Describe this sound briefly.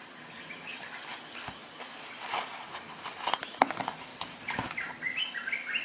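Scattered small clicks and clinks of metal tools and screwdriver bits knocking together as a multi-tool, ratchet and bit holder are packed into a nylon pouch, with fabric rustle. A steady high-pitched hiss runs underneath.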